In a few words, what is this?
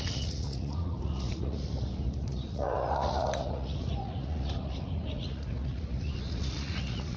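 animal call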